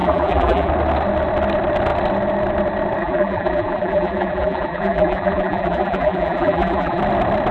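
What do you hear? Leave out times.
Cagiva Elefant 600 motorcycle engine running steadily under way, a continuous loud drone with only small swells in level.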